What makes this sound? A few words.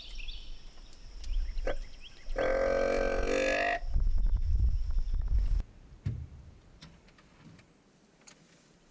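animal call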